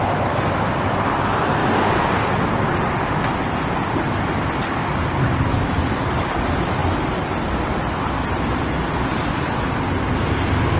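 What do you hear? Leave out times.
Steady street and machinery noise.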